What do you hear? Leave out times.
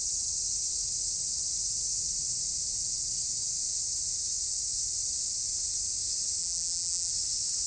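A chorus of cicadas shrilling steadily in summer heat, a dense, even, high-pitched drone that never pauses.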